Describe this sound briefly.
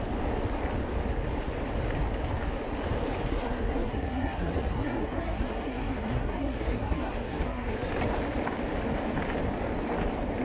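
Off-road trail vehicle running steadily while being driven over a trail, its engine mixed with a dense, rushing noise.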